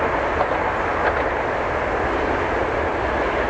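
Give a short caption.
2TE116 diesel-electric freight locomotive approaching with its train, its diesel engine and running gear giving a steady, even rumble.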